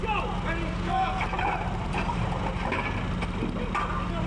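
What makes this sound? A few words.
howitzer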